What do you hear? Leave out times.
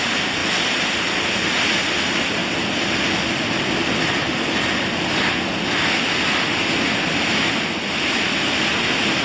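Pumpkin seed shelling and hulling machine group running: a steady, dense rushing noise from the belt-driven hullers and the seeds moving through them, even in level throughout.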